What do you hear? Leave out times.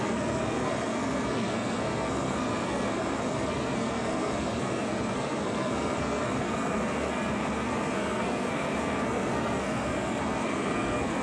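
Steady in-flight cabin noise of a Bombardier CRJ regional jet: the rush of airflow and the drone of its rear-mounted turbofan engines, with a faint steady whine on top.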